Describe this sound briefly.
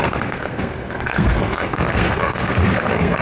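Clear plastic zip-top bag crinkling as its zipper seal is pinched shut by hand, a run of soft, irregular crackles.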